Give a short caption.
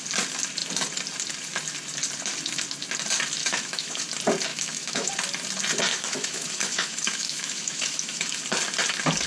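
Butter and a whole fish frying in a nonstick pan.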